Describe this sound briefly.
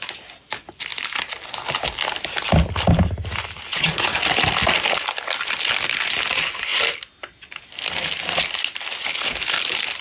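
Paper scraps handled by hand: irregular tearing, rustling and sliding of paper.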